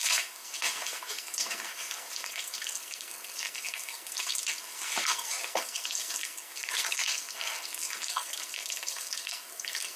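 Wooden spoon stirring a thick chicken and vegetable mixture in a slow cooker's crock: faint wet stirring with scattered scrapes and light knocks against the sides.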